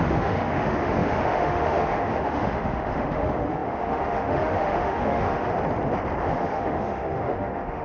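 Strong wind buffeting the microphone of a camera riding along on a mountain bike: a loud, steady rushing rumble that eases slightly near the end.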